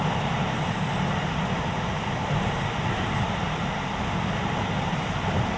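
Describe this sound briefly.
Interior running noise of a Sotetsu 20000 series electric train travelling between stations: a steady rumble of the wheels on the rails, with a few faint clicks.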